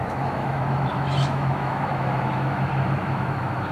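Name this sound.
hum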